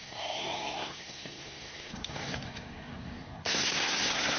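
An AR-style rifle with a foil-wrapped suppressor fires a long, rapid, unbroken burst of shots, starting about three and a half seconds in. Before the burst there are a few seconds of quiet.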